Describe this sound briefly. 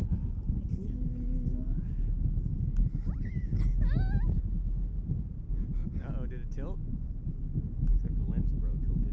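Wind buffeting the microphone, a steady low rumble throughout.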